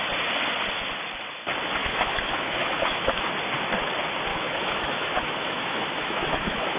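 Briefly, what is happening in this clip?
Steady rushing of a rocky mountain stream and its small cascades, with a few sharp splashes of stones thrown into the water scattered through.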